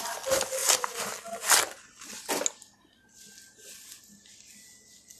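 Rustling and rubbing close to a headset microphone: several short scraping strokes in the first two and a half seconds, then quieter with a faint steady high tone.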